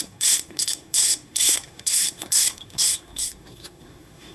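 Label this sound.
ratchet wrench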